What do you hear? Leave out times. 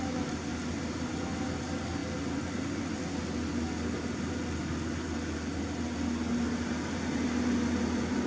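Diesel engine of a Caterpillar 320D L long-reach excavator running steadily under load as the arm digs and swings.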